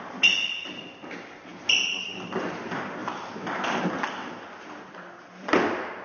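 Table tennis ball pinging off the table and bats, ringing and echoing in the hall. There are two ringing bounces in the first two seconds as the serve is prepared, then a rally of quicker hits, with one sharp loud hit near the end.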